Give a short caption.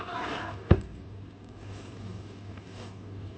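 Bunch of fresh leafy greens rustling in a plastic basin as it is handled.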